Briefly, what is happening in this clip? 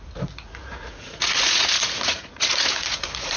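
Clear plastic wrap crinkling as a handbag's plastic-wrapped chain shoulder strap is handled, with light clinks of the metal chain and hardware. It comes in several bursts.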